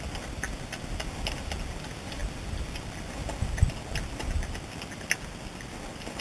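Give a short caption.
European badger eating peanut butter off a stone step, heard as faint, irregular clicks of chewing and licking with a few soft low thumps.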